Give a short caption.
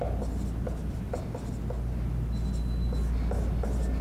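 Dry-erase marker writing on a whiteboard: a run of short taps and strokes from the tip, with a couple of brief squeaks, over a steady low room hum.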